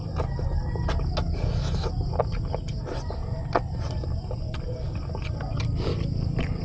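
Close-miked eating sounds of boiled chicken and rice eaten by hand: wet chewing and lip smacks with scattered sharp mouth clicks, the sharpest about three and a half seconds in, over a steady low rumble.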